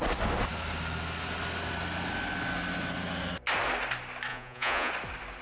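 Gunfire, most likely from rifles. A steady rushing noise breaks off about two-thirds of the way in into a sudden loud burst of shots, and further bursts follow near the end.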